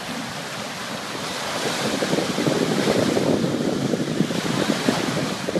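Small ocean waves breaking and washing up the sand, with wind buffeting the microphone; both grow louder about one and a half seconds in.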